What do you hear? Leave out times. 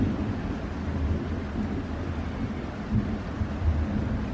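Thunderstorm: steady rain falling.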